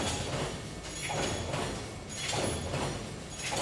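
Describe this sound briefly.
Screw-factory wire feed running.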